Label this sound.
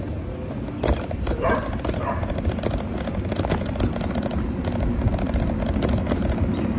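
riding noise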